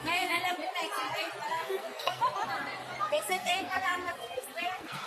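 Several people talking at once in a large indoor hall: overlapping conversational chatter with no single clear voice.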